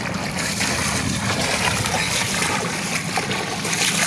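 River water splashing and sloshing as people swim and thrash an arm, over a steady low rumble of wind on the microphone.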